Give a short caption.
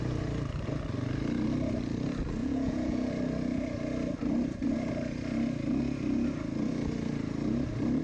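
Dirt bike engine running while being ridden along a trail, the revs rising and falling with the throttle.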